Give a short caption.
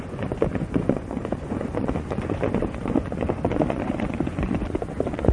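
Horses galloping, a fast run of hoofbeats that swells louder several times as the riders come close, with a few separate sharp cracks among them.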